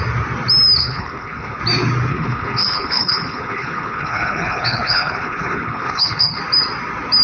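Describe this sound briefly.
Chicken chick peeping over and over.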